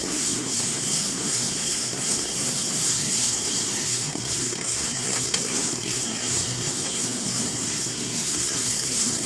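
Fishing reel being cranked against a heavy fish on the line, its gears and pawl clicking steadily.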